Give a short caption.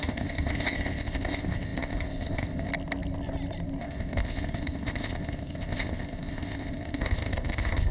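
Ride noise of a child bike trailer being towed along a street: a loud, steady rumble of wheels on the road, rattling from the trailer and camera mount, and wind on the microphone, with a steady hum underneath.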